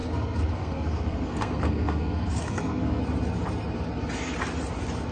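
Steady low background hum, with a few light taps around one and a half seconds in and a brief rustle of a hardcover picture book's pages being handled about four seconds in.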